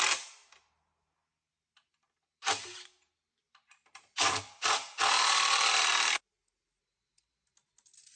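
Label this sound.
power drill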